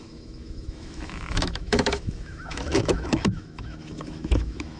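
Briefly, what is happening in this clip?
Knocks and rattles of gear being handled on a bass fishing boat.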